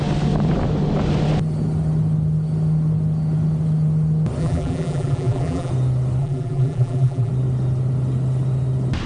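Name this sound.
outboard motor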